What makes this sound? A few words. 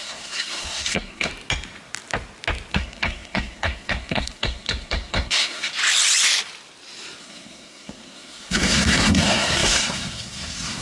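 knocking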